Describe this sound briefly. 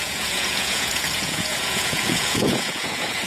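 Heavy-haulage truck moving slowly with a wind-turbine blade on its trailer, heard as a steady rushing noise.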